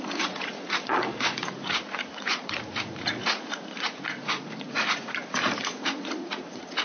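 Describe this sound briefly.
Close-up eating sounds: chewing with a dense, irregular run of crisp crunching clicks from bites of battered, fried sweet and sour pork.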